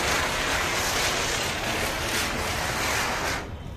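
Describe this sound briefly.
Sarvanavel Deluxe Chakkar ground spinner firework spinning and throwing sparks.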